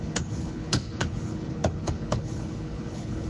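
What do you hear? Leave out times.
Door trim panel of an Infiniti G37 being pressed onto the door, its plastic retaining clips and the panel clicking and knocking as they seat. Many sharp clicks come in irregular clusters over a steady low hum.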